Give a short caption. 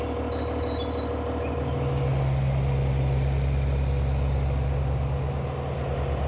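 John Deere 4020 tractor engine running, heard from inside its cab.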